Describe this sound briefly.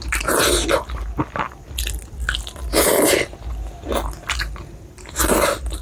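A person eating by hand, chewing and biting food.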